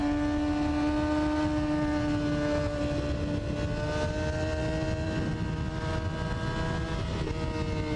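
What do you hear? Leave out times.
Kawasaki Ninja sport bike's engine running hard at steady high revs, heard from the bike's onboard camera with heavy wind rush. The engine note sags and picks up again a few times, as the throttle is eased and reopened.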